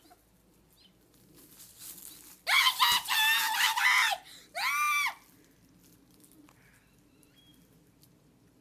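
Two loud wavering calls, the first long and the second short, rising and falling, which the boy takes for the creature's mating call.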